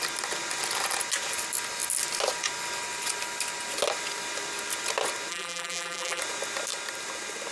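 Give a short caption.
Irregular small metallic clicks, taps and light rattles as a screwdriver works screws on a hard drive's controller board and the drive's metal carrier is handled.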